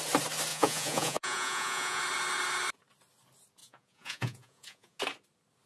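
Thin plastic bag rustling and crinkling as it is handled and pulled at. Then comes a steady hiss of about a second and a half that cuts off suddenly, followed by two or three faint knocks.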